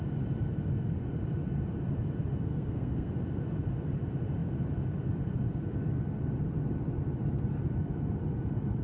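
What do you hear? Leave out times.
Boeing 737-800 cabin noise in flight: a steady, unchanging rumble of the CFM56 engines and airflow.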